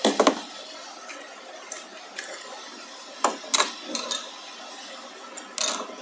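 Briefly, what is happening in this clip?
Plastic clicks and knocks of a 3D-printer hotend shroud and its small cooling fan being handled and taken apart with a screwdriver.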